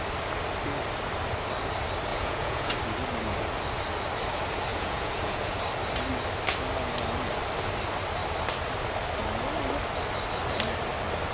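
Forest ambience with a steady insect buzz, a few sharp twig snaps as a gorilla moves through the undergrowth, and several faint, short low hums.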